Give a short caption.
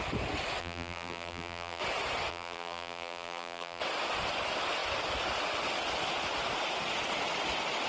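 Small rocky mountain stream running over stones, a steady rushing babble.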